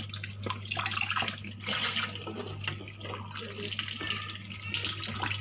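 Kitchen tap running and splashing onto a ceramic plate in a stainless steel sink as hands rub and rinse small mahkota dewa fruits, with many small clicks and knocks through the water.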